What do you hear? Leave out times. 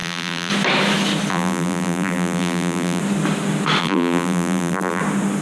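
Sheets of paper rustling and crinkling under bare feet, with a few sharp knocks.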